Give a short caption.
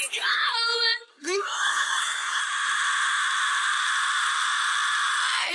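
Isolated female heavy-metal vocals with no instruments: harsh shouted and screamed lines.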